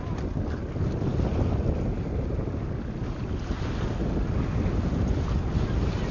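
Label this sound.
wind and waves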